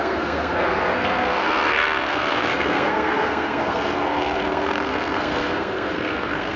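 Racing motorcycle engines running at high revs as bikes lap the course, with several engines heard together. Their pitch rises and falls with throttle and gear changes.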